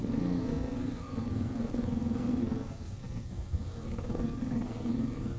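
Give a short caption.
Trail motorcycle engine running at a steady pace.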